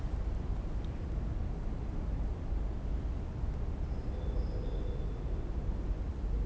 Kostel Sv. Jana Na Skalce - Inside the Church and the garden
Kostel sv. Jana Nepomuckého Na Skalce byl kdysi založen jako kaplička na původní vinici Skalka. V roce 1691 ji založil na dolním konci Karlova náměstí mniši z nedalekého kláštera Na Slovanech. V roce 1706 bylo při kapli ustanoveno bratrstvo pod ochranou Panny Marie ke cti Jana Nepomuckého, svatořečeného v roce 1729.